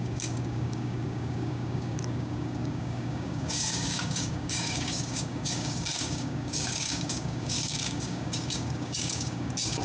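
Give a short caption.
Kitchen handling noises: pots and utensils clinking, scraping and knocking in two busy stretches, over a steady low hum.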